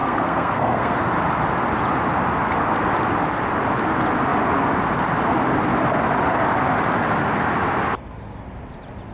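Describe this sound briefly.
Steady traffic noise from the freeway overhead, an even wash with no distinct engines.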